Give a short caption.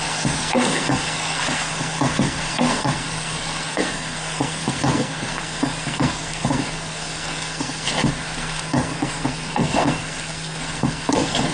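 Wooden spoon stirring chicken and vegetables frying in a stone-coated sauté pan.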